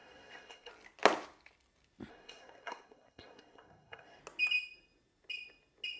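Gotway RS-19 electric unicycle's buzzer giving five short high beeps about half a second apart, near the end, as its controls are worked to bring it out of transport mode and engage the gyros. Before the beeps come a few soft clicks and a sharp knock from handling the wheel.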